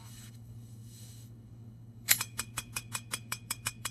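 Clockwork automaton's mechanism starting up: a regular run of sharp mechanical clicks, about six a second, beginning about halfway in, then a short pause and a faster run of clicks just before the end, over a low steady hum.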